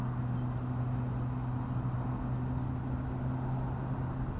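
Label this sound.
motor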